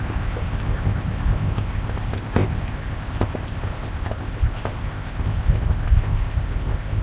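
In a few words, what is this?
rain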